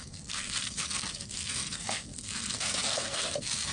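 Disposable plastic glove crinkling in a run of short, irregular rustles as a hand lays and presses marinated cutlassfish pieces into a pot.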